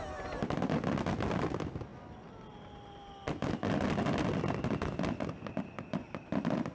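Aerial fireworks shells bursting in quick succession: a run of rapid bangs and crackles, a lull of about a second and a half, then a sharp bang about three and a half seconds in followed by a long, dense run of bangs and crackling.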